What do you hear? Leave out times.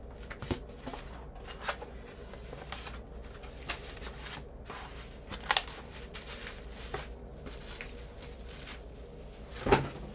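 A cardboard record mailer being cut open and handled: scattered crackling and tearing of cardboard and packaging, with a few louder sharp snaps spread through.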